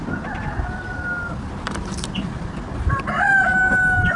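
Rooster crowing twice, a fainter crow and then a louder, longer one near the end, each held on one pitch and dropping at the close. A couple of sharp clicks fall between the crows.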